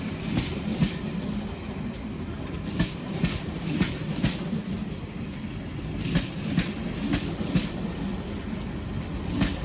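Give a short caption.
Passenger coaches of a locomotive-hauled train passing at speed alongside the platform.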